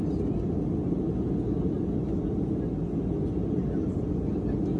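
Steady low rumble and rush of a Boeing 737-800 in the climb, its CFM56-7B engines and the airflow heard inside the passenger cabin.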